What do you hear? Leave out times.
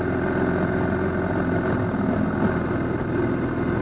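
Motorcycle engine running along a gravel road, heard from an onboard camera, its note shifting now and then as the speed changes.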